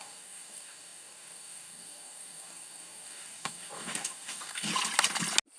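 Steady high-pitched drone of insects. About three and a half seconds in come rustling and light knocks, louder toward the end, which cut off suddenly.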